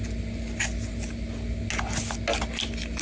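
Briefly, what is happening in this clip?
Plastic toy action figures being handled.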